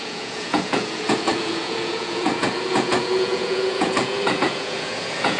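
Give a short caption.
Seibu 20000-series electric train passing close by. Its wheels clack in pairs over the rail joints, and the traction motors whine, rising in pitch as it gathers speed.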